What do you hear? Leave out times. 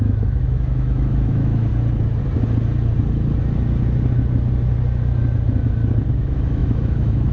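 Arctic Cat Alterra 450 ATV's single-cylinder engine running as the quad rides a rough dirt trail.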